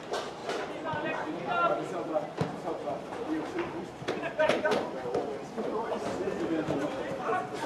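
Indistinct chatter of several spectators' voices at an amateur football match, with a few short sharp knocks scattered through it.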